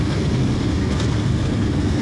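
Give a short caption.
Many motorcycle engines, mostly cruisers, running together as a column of bikes rides slowly along. It makes a dense, steady engine drone that holds one low pitch.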